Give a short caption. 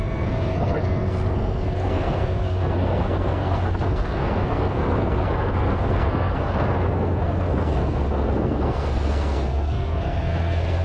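Boat motor running steadily, with wind on the microphone.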